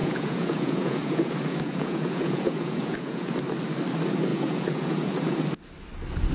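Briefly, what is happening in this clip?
Steady rain falling on a lake's surface: a dense hiss with scattered sharp drop ticks.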